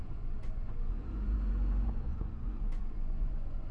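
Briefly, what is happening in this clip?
A car driving on a rough dirt road: steady engine and tyre rumble, with occasional knocks from stones and bumps.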